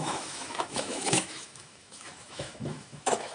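Handling noise from a cardboard organiser box of embroidery floss being picked up and moved: rustling with a few sharp taps, the loudest about a second in.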